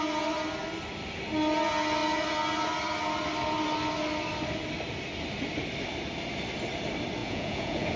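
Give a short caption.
Express train running through a station at speed.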